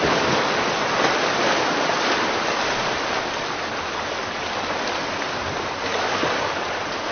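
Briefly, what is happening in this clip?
Small sea waves washing in among rocks and onto a sandy shore.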